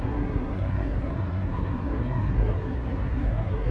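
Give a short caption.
Distant engine noise: a steady low rumble with a faint, even hum over it.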